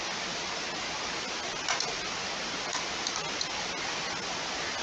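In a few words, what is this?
computer mouse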